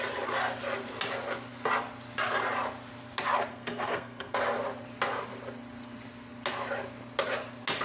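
A slotted spatula stirring and scraping through ground beef and diced tomatoes in a nonstick skillet, in uneven strokes with sharp clicks as it knocks against the pan. A steady low hum runs underneath.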